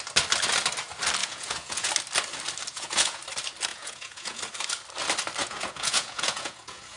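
Aluminium foil crinkling and crackling as hands press and fold it down over a roasting pan, stopping near the end.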